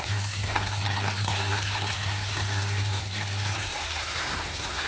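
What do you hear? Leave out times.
Running water splashing steadily into a clay bowl as raw fish pieces are rinsed in it by hand.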